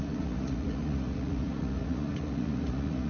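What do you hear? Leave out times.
Steady low hum of a laboratory ventilation fan, with a few faint light clicks of glassware being handled.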